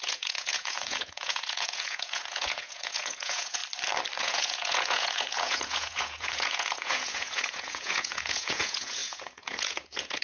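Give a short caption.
Plastic piping bags crinkling and being snipped open with scissors.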